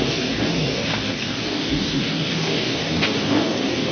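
Steady rumbling noise of a chairlift's bottom-station machinery as the chair carrying a rider and his bike moves through the station, with a couple of faint clicks.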